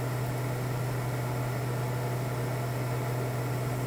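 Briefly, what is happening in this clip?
Steady low hum with an even background hiss, unchanging throughout: the open microphone line of the call between sentences.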